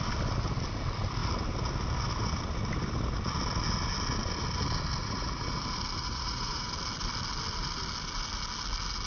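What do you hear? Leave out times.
Zipline trolley wheels running along the steel cable with a steady high whine, over heavy wind buffeting on the microphone.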